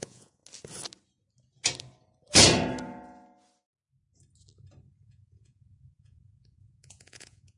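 Iron parts of a wood-burning stove being handled: a few light clicks and a scrape, a sharp knock, then one loud metal clang that rings and fades over about a second. A low, steady rumble follows in the second half.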